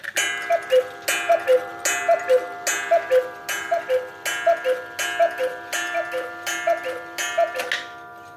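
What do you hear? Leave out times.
Mechanical Black Forest cuckoo clock ticking, with a few clicks of the striking mechanism.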